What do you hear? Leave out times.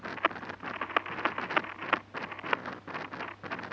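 Male small copper butterfly pupa making sounds: a dense, irregular run of sharp clicks and crackles, some much louder than others, over a faint steady low hum.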